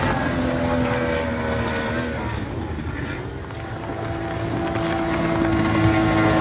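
Outboard-powered speedboats running fast past: one engine's note slides down and fades about three seconds in, then another boat's engine grows louder near the end.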